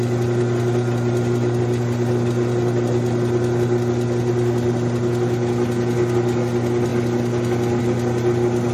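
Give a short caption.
Grizzly G9972Z metal lathe running, a steady hum of motor and gearing.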